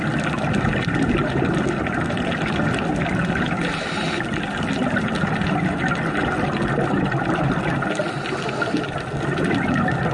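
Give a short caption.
Steady underwater water noise with gurgling.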